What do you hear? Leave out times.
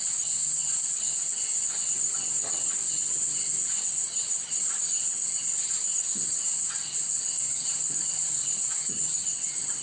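Steady, loud chorus of night insects such as crickets: a continuous high shrill trill with a fine pulsing, and faint scattered taps underneath.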